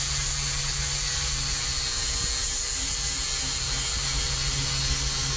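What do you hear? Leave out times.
Electric angle grinder with a sanding disc running steadily against a fibreglass boat hull: a high whine over a low hum. It is sanding the hull down to prepare it for new fibreglass.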